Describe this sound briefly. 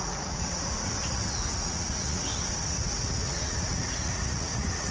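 Steady high-pitched insect chorus, crickets or cicadas.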